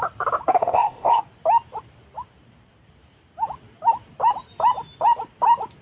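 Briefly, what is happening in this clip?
White-breasted waterhens (ruak-ruak) calling.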